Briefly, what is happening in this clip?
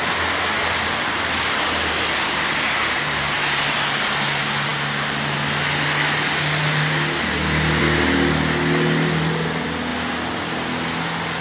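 Thunderstorm.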